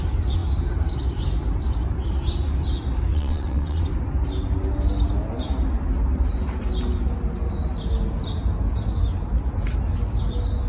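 Small birds chirping rapidly and continuously, about three or four high chirps a second, over a steady low rumble. A brief rising call sounds right at the start.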